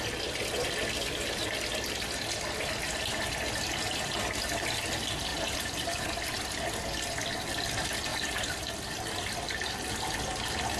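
Dyed liquid draining out of a stopped self-draining centrifuge bowl, a steady run of trickling and splashing liquid.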